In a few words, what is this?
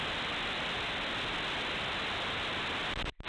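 receiver static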